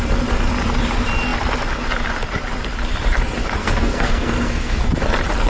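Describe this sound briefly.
Mountain bike ridden along a dirt trail: steady rumbling wind and tyre noise with frequent short rattles and knocks from the bike over bumps.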